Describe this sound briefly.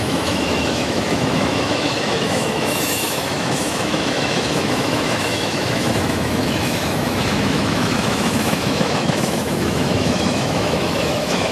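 Double-stack intermodal freight train's well cars rolling past close by: a steady, loud rumble and clatter of steel wheels on rail, with faint high wheel squeals coming and going.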